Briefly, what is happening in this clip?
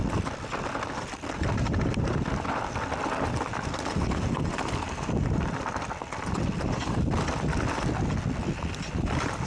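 Mondraker Summum downhill mountain bike riding down a rough dirt trail: tyres on dirt and roots, with frequent knocks and rattles from the bike over the bumps and wind buffeting the camera microphone.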